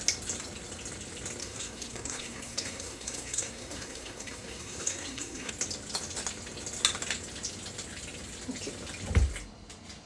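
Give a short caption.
Kitchen tap running into a sink while a blender jug and its parts are washed by hand, with frequent light clinks and knocks of the parts against the sink.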